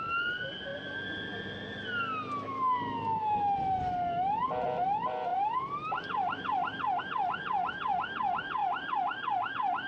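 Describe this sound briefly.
Ambulance siren on an emergency run.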